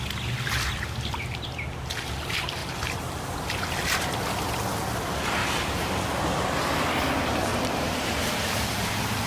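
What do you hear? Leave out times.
Shallow rainwater puddle splashing and trickling as a crawling baby's hands slap and paddle the water.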